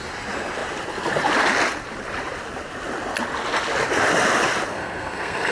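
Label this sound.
waves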